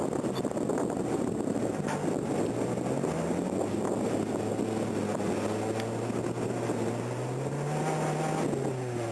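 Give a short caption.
Engine of a lifted Suzuki 4x4 on oversized tyres working under load as it climbs a steep loose-gravel slope.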